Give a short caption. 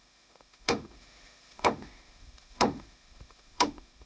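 Machete chopping into a dry, dead tree trunk.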